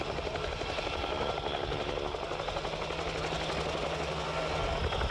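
Bell 47 piston-engined helicopter flying low: the rapid, even beat of its main rotor over a steady engine tone, growing slightly louder as it comes closer.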